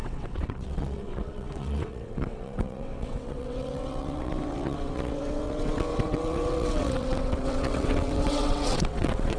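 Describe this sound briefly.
Toyota A90 Supra engine heard inside the cabin, pulling hard under acceleration on track.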